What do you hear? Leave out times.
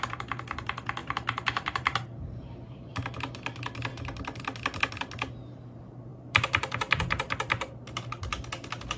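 Typing on a 60% mechanical keyboard (Epomaker SK61) fitted with lubed Gateron optical black linear switches and case foam.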